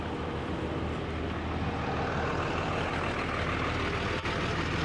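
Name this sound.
engine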